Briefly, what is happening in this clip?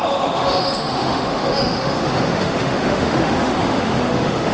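Sneakers squeaking on a hardwood basketball court, several short high-pitched squeals over steady, loud noise in the gym hall.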